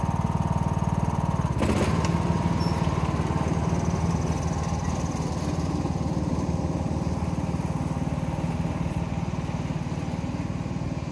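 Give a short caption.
Riding lawn mower's engine running on a test run after its blades were sharpened and rebalanced, loud as it pulls away.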